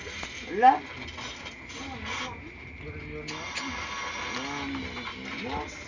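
Rustling and crinkling of gift wrapping and cloth as a dark garment is pulled out and handled, with a denser stretch of rustling in the second half.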